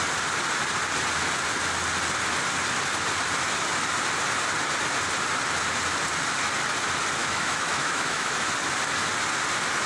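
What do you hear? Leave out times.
Steady rain falling in a thunderstorm, an even hiss that does not change.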